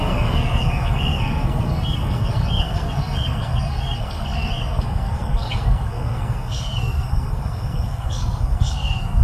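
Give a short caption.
Birds chirping and calling repeatedly in short notes over a steady low rumble.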